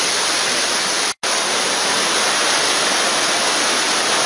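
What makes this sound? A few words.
floodwater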